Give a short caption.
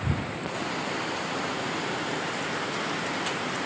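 Steady rushing noise of heavy rain and a flooding river.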